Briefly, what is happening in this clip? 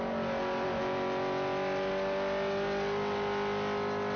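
Alfa Romeo Sud Sprint's flat-four boxer engine pulling hard under full throttle, heard from inside the stripped race car's cabin. Its pitch climbs slowly through each gear and drops sharply a few times as the driver lifts and shifts for the bends.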